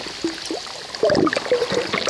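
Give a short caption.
Underwater hydrophone recording from the sea played back over loudspeakers: a dense crackle of clicks with faint drawn-out high tones and a buzzing quality. The presenters believe it is dolphins communicating.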